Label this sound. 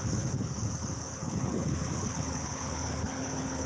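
motor grader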